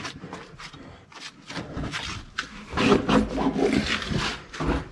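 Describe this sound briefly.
Irregular knocks, scuffs and clatters of a person climbing down a wooden ladder in a narrow stone shaft, with bumps of handling noise as they go.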